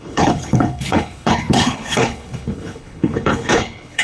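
Stainless steel dinette table leg clanking as it is handled and fitted into its holder under the bench: a quick run of about a dozen sharp metallic knocks.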